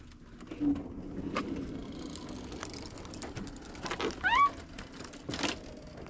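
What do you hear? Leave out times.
An enclosed trailer's rear ramp door being unlocked and lowered on its cable: keys jangling, metal latch clunks, and several knocks and thuds.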